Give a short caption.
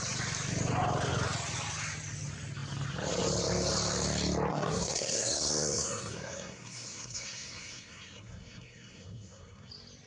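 A motor vehicle passing by.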